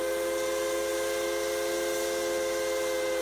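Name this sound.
steam whistle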